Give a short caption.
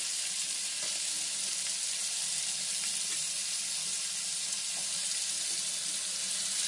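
Onions frying in hot oil in a kadai, a steady sizzle, as raw chicken and liver pieces are added by hand, with a few faint ticks.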